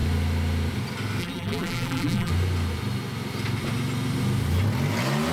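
Rock-crawler buggy's engine revving in repeated surges under load as it climbs a steep rock ledge, with the revs rising sharply near the end.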